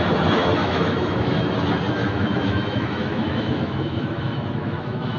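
Passenger airliner's engines at takeoff power as it climbs away, a steady roar with a faint high whine, slowly fading.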